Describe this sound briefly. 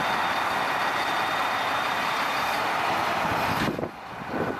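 Caterpillar C7 diesel engine of a Sterling L8500 grapple truck running steadily while its hydraulics swing and lower the grapple boom, with two brief dips in the sound.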